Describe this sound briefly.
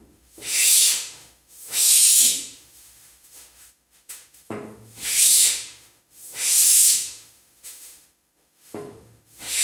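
Hand plane taking shavings along the face of a softwood tabletop.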